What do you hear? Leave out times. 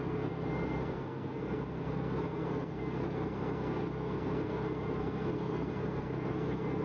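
Fire engine's diesel running steadily at pumping speed to supply the hose line: a constant loud drone with a steady whine held through.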